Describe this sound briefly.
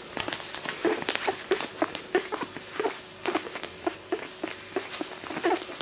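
Two-week-old miniature labradoodle puppies suckling at their mother: rapid, irregular wet sucking and smacking clicks, with brief small squeaks and grunts among them.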